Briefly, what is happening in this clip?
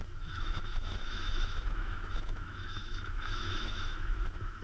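A YT Capra mountain bike descending a rough dirt-and-rock trail at speed: constant tyre rumble and many small knocks and rattles from the bike over stones and roots, with wind buffeting the GoPro's microphone.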